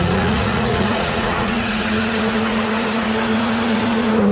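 Car engine held at high revs for about four seconds while its tyres squeal, the revs rising at the start and dropping near the end.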